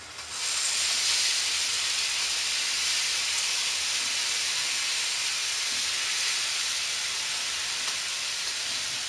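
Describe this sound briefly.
Corned beef sizzling in a hot skillet.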